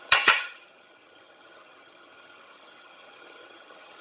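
Two sharp clicks in quick succession shortly after the start, then a low steady hiss of room noise.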